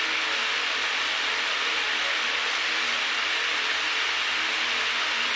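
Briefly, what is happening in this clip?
Steady, unchanging rushing noise with a faint low hum beneath it.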